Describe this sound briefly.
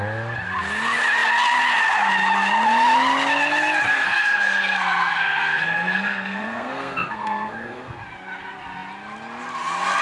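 Drift cars sliding through corners: engines revving up and down again and again over a steady, high tyre squeal from the spinning rear tyres.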